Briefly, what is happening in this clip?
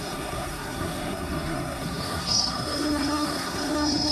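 Semac SM-1325R1B CNC router running, its spindle giving a steady whine as it routes a melamine-faced panel.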